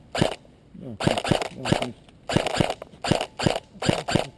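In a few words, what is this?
airsoft gun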